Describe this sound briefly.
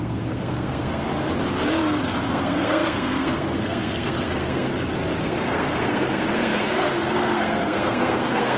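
Dirt track race car engines running at speed as the cars lap the track. The engine note rises and falls as the cars come round and pass by.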